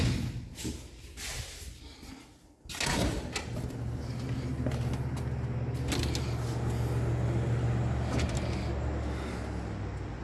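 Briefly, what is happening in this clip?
A door with a knob and deadbolt being handled and opened: clicks and knocks.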